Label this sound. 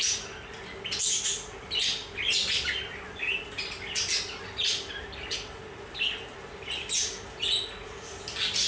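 budgerigar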